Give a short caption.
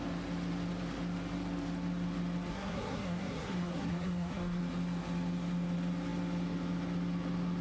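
A boat's engine running steadily under way with a droning hum, over the rush of water and wind.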